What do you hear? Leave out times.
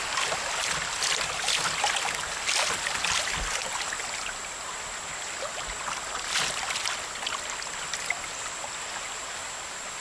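Shallow river water rushing over a riffle and around a sit-on-top kayak's plastic hull, with occasional short splashes and knocks. A faint steady high whine runs underneath.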